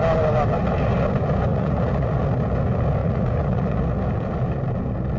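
Deep, steady rumble of the Saturn V rocket's first-stage F-1 engines at liftoff, easing slightly near the end.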